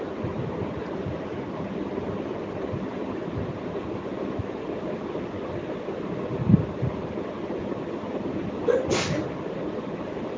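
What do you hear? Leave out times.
A steady rushing background noise.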